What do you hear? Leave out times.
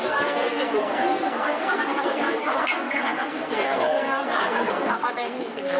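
Many people talking at once: steady crowd chatter in a large hall, with no single clear voice.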